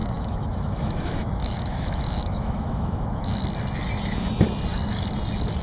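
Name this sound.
fishing reel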